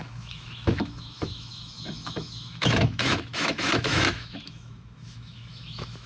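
Cordless drill/driver run in several quick spurts for about a second and a half, about two and a half seconds in, backing out a bolt that holds the UTV's outside fender panel. Scattered light clicks and knocks of tool handling come before and after.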